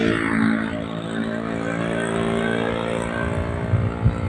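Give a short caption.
A motor vehicle passes close by on the bridge road. Its engine note drops in pitch as it goes by.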